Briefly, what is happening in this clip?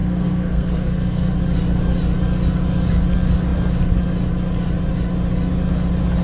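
Fishing boat's engine running steadily with an even, constant drone.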